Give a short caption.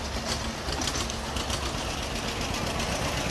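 Antique farm tractor engines running at low speed.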